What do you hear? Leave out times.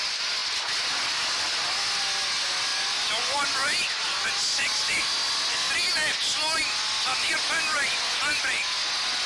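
Ford Escort Mk2 rally car's Pinto four-cylinder engine driven hard, heard from inside the cabin.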